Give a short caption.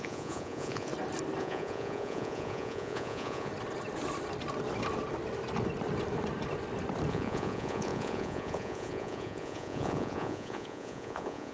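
Open safari vehicle driving on a rough dirt track: a steady wavering engine note with knocks and rattles over bumps.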